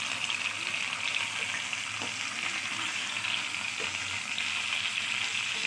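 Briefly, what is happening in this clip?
Whole tilapia shallow-frying in a spoonful or so of oil on a nonstick tawa, the oil sizzling and crackling steadily.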